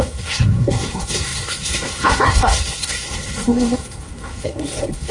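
Wyandotte chickens clucking quietly: scattered short clucks, briefly louder about halfway through, then a short low call and a brief wavering call near the end.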